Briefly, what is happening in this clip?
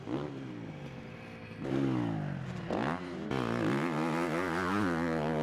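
GasGas MC 250F motocross bike's single-cylinder four-stroke engine being ridden hard, its pitch climbing and falling again and again as the throttle is opened and shut and gears are changed, with a few brief quieter lulls when the throttle is rolled off.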